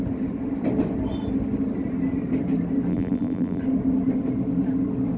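Diesel railcar running along the track, heard from inside the car: a steady engine hum over running noise, with a pair of clacks from wheels crossing rail joints about a second in.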